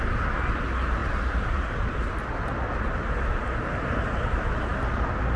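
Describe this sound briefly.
Wind buffeting the microphone with an uneven low rumble over a steady outdoor hiss.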